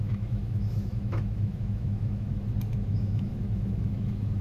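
A steady low hum, with a few faint, short clicks from a precision screwdriver driving small screws into a Nokia N71's frame.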